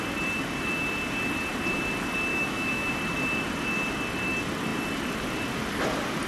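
ÖBB Railjet train pulling out of the station with a steady low rumble. A thin, steady high-pitched tone runs over it and stops about six seconds in, followed by a faint click.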